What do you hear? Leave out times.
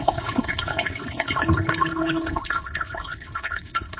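Electric bidet toilet seat running its front wash.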